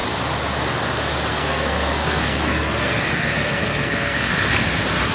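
Steady open-air background noise: a low rumble under an even hiss, with a few faint high chirps in the first half.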